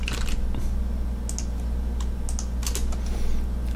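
Typing on a computer keyboard: irregular, scattered keystroke clicks.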